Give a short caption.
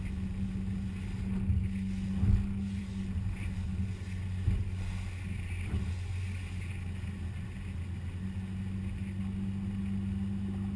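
Inboard motorboat engine running steadily under way, heard from on board over the rush of wind and water.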